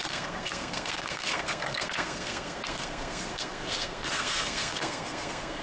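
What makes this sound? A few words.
paper pages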